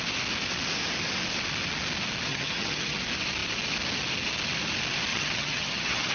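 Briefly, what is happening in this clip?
Steady, loud rush of freefall wind over the camera's microphone.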